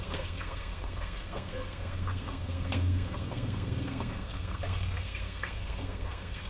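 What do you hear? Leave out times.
Sliced onions and green chillies frying in hot oil, a steady sizzle, with a few short knocks of the stirring spoon against the pot.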